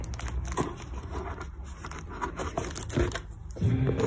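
Cardboard parcel and its packaging being handled and torn open: scattered tearing and crinkling, with a few sharp clicks.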